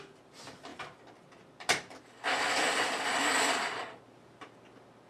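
Small kitchen food chopper running in one burst of about a second and a half, chopping shallot and garlic together. A couple of sharp clicks come first as the container and lid are handled.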